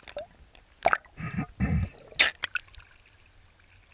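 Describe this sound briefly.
Underwater sound through a diving camera: irregular knocks and clicks over gurgling water as a speared white seabass is handled on the spear line.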